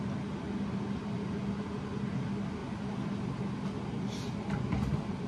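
A steady low hum from a running kitchen appliance, with two brief high crackles about four and five seconds in.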